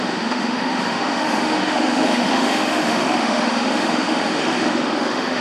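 Steady outdoor background noise with a low, even hum and no distinct events.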